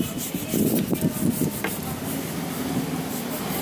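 Fingers rubbing and pressing a vinyl rim-strip sticker down onto a motorcycle's rear wheel rim: a scuffing, rubbing sound with a few small clicks in the first two seconds, then fainter.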